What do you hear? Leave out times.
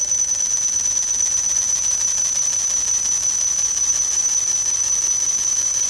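Galvo laser machine running while it cuts and marks a wooden board.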